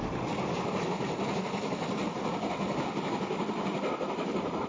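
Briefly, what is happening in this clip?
Steam-hauled train of vintage passenger coaches passing close by.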